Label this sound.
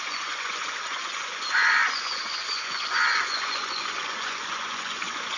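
animal call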